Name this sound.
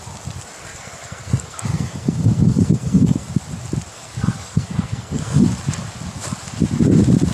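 wind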